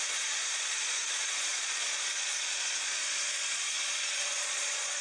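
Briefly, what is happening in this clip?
Angle grinder cutting into a stainless steel lorry silencer pipe.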